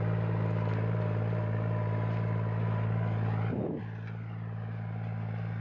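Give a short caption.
New Holland 3630 tractor's three-cylinder diesel engine running steadily under load, pulling a double disc harrow through dry tilled soil.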